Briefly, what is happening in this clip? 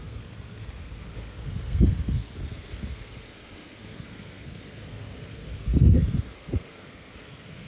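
Gusting wind buffeting the microphone in heavy low rumbling blasts.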